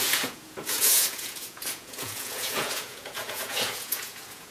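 Packaging rustling and crinkling as items are handled and pulled from a cardboard subscription box, loudest in two short bursts at the start and about a second in, then softer scattered rustles and light knocks.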